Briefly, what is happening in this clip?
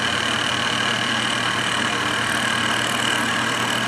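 Milling machine running and taking a facing cut across the warped base flange of a Tillotson carburetor to bring it flat.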